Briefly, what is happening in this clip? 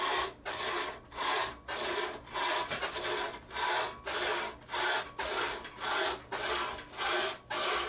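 Homemade wooden bucksaw cutting a branch.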